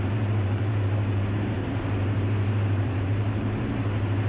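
Diamond DA-42NG's twin Austro turbodiesel engines and propellers running in flight: a steady, even drone with a strong low hum under a hiss.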